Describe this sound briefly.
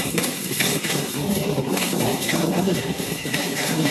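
Empty container flat wagons of a long freight train rolling past on the track: a steady wheel-on-rail rumble that swells and eases, with a scatter of clicks and rattles from the wheels and bogies.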